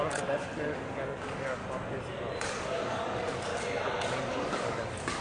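Badminton rally in a large sports hall: several sharp racket strikes on the shuttlecock a couple of seconds apart, over faint background voices and hall echo.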